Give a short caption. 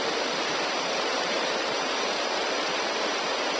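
Waterfall pouring into a plunge pool.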